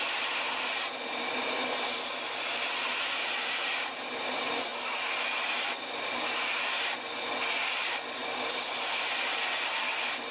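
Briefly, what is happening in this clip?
Belt sander running while a rubber recoil pad and the wooden stock behind it are sanded on the slack side of the belt.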